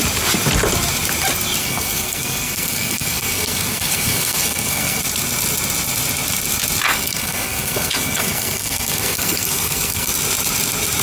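Roccbox gas pizza oven's burner flame running with a faint steady hiss, over scattered sharp crackles and pops. There are two dull thumps, one just after the start and one near the end.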